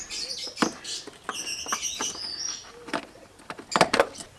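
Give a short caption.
Scattered clicks and knocks of hands working at plastic trim, wiring connectors and hoses in a car's engine bay.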